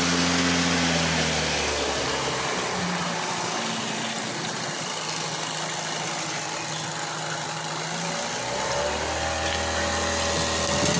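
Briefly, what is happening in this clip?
Outboard motor of a small passing boat running steadily.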